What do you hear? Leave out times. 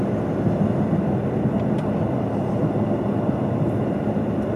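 Skoda Superb's 2.0 TSI four-cylinder engine heard from inside the cabin.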